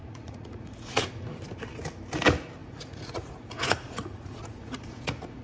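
Cardboard box being opened by hand: the glued end flap tears loose and the card crackles and scrapes in irregular clicks and rustles, with a few sharper snaps.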